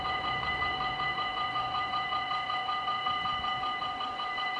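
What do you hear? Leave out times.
Level-crossing warning bells ringing with fast, even strokes to warn that a train is coming.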